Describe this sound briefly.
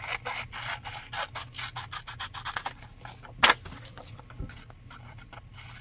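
Small scissors snipping through magazine paper, with the paper rustling and rubbing in the hands. A few sharp clicks stand out.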